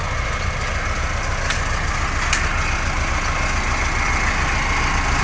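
Mahindra Arjun Novo 605 tractor's diesel engine idling steadily with an even low pulsing rumble.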